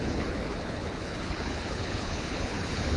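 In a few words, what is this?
sea waves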